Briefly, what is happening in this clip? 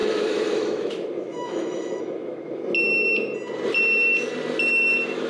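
Sound module of an RC 1/14 MAN TGS 8x8 dump truck playing a simulated diesel engine running.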